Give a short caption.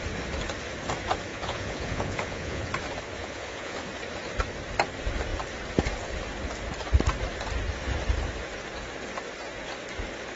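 Light rain pattering, with scattered single drops ticking sharply over a faint steady hiss.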